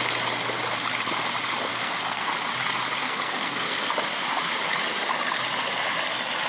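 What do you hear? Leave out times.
Water gushing steadily from the side outlet of an open fire hydrant and splashing onto the pavement, an even rushing that does not let up.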